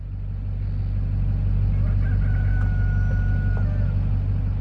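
A rooster crows once near the middle, one long held note, over a steady low engine hum.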